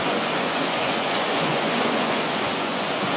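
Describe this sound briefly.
Water rushing and churning into a river lock chamber through the open gate sluices as the lock fills: a loud, steady rushing.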